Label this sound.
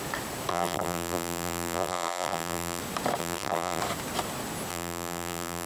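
handling noise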